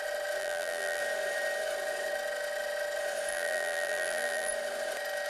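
Harbor Freight 7x10 mini lathe, driven by a three-phase brushless DC motor, running at a steady speed: a constant whine of several tones from the motor and gear train. The cutting tool is being fed toward the spinning rod.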